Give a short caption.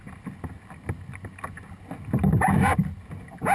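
Choppy water slapping against a plastic Hobie Outback kayak's hull, with irregular knocks and thumps from movement in the boat.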